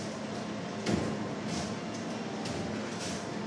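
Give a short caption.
Plasterers' hand tools scraping and tapping on plasterboard in short strokes.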